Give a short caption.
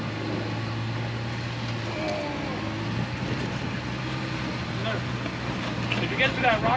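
Toyota FJ Cruiser's 4.0-litre V6 running at low revs as it crawls over snow-covered boulders.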